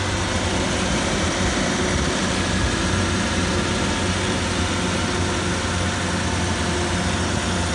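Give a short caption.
Mitsubishi Minicab kei truck's small engine idling steadily.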